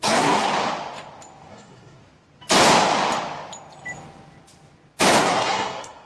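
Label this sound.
pistol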